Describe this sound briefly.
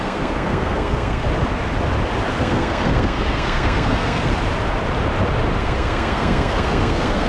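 Whitewater rapids rushing steadily and loudly close to the microphone.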